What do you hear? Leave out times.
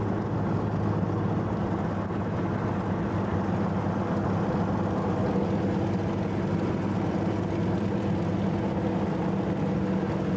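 Pitts biplane's piston engine and propeller running steadily, heard from inside the cockpit.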